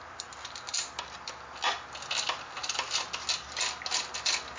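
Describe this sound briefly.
Hand deburring tool scraping and clicking around a freshly step-drilled hole in an aluminium PCM housing, a rapid, irregular run of sharp scrapes.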